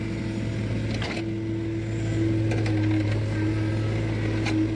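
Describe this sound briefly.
JCB 3DX backhoe loader's diesel engine running steadily under load as the backhoe digs and swings.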